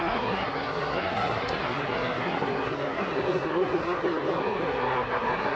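Jet airliner engines running: a steady, loud rushing noise with a faint humming tone in it that grows stronger midway.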